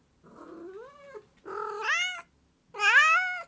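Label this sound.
cat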